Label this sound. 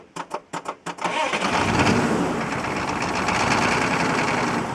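truck engine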